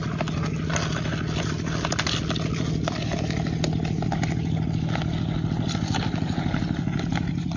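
An engine running steadily at an even pitch, with scattered light rustles and clicks in dry leaf litter over it.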